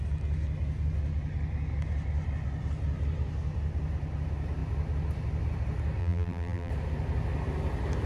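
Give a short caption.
Motor vehicle driving.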